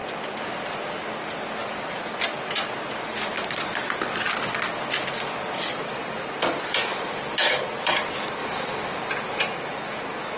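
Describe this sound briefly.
Hand tools working the bolts of the shipping brackets under a portable generator's frame.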